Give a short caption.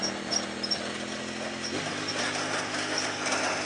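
John Deere L130 lawn tractor's engine running steadily as it drives along.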